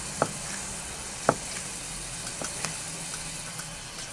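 Kitchen knife cutting red bell pepper on a wooden end-grain board: a few sharp knocks of the blade on the wood, the two strongest about half a second and a second in, with fainter ones later. Under them, a steady faint sizzle of chopped onion frying in oil in a pan.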